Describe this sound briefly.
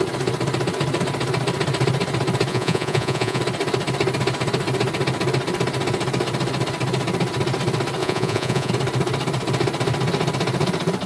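CNY portable computerized embroidery machine stitching a design: the needle hammers rapidly and steadily while the hoop carriage steps the fabric about.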